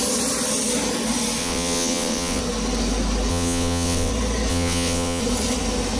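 Steady running noise of a vehicle, a constant hum with a deep low rumble that swells from about two and a half seconds in to about six.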